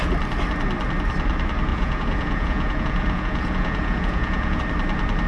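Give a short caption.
Interior of a JNR 113 series electric train pulling away from a station and gathering speed, with its traction motors and wheels on the rails running steadily.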